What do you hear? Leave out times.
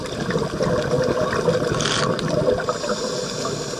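Scuba divers breathing through their regulators underwater.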